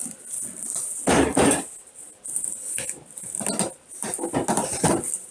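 A soft padded stove carrying case being handled: a short zipper pull about one and a half seconds in, then fainter rustling and knocks of the fabric case.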